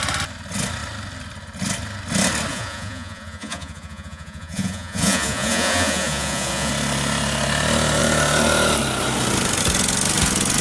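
Lifan 200 cc four-stroke motorcycle engine of a ZID Barkhan trike, idling with an even pulse, then revving up about five seconds in and running under load as the trike pulls away.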